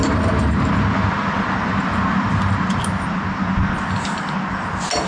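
Handling of the rocker arm housing as it is fitted to the cylinder head of a Tecumseh OHV small engine. A few faint ticks and one sharp click about five seconds in sound over a steady hiss that slowly fades.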